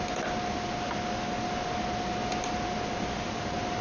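Computer mouse clicks: two pairs of short, sharp ticks, one about a third of a second in and one about two and a half seconds in, each a press and release of the button, over a faint steady tone. Otherwise near silence.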